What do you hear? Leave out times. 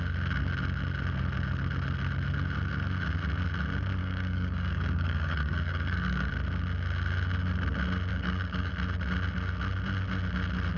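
Quadcopter's electric motors and propellers buzzing loudly and steadily in flight, heard from on board.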